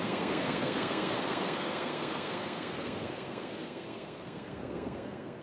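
Ocean surf washing onto a sandy beach: a steady rush of breaking waves and foam, fading away over the last couple of seconds.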